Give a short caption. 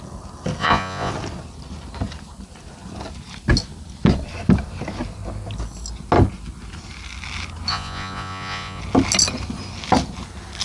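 Cutlery and dishes clinking during a meal.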